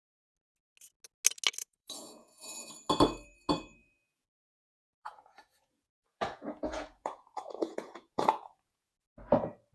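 Small ss10 hot-fix rhinestones clicking and clinking in irregular bursts as loose stones are gathered up off the template, with rustling handling noise between the bursts.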